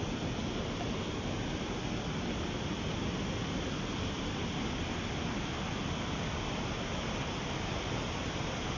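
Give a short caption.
Waterfall pouring into a rock pool: a steady rush of falling water.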